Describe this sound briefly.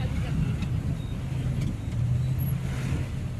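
Vehicle engine running steadily as heard from inside the cabin while driving.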